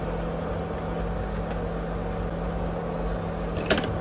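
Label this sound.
machine hum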